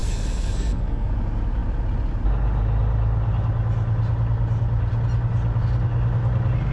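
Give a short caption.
Loaded Peterbilt semi truck's diesel engine pulling away and working up through the gears, heard from inside the cab, its pitch stepping up several times.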